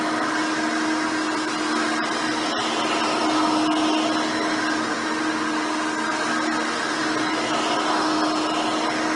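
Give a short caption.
Hoover Elite 600 upright vacuum cleaner, with its 6-amp motor, running with a steady hum as it is pushed back and forth over carpet.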